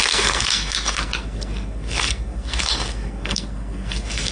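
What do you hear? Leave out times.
Plastic candy wrappers being crinkled and torn open by hand: scattered crackles.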